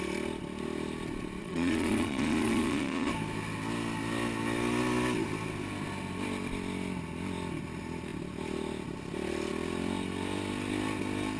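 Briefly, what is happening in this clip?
Dirt bike engine running under way.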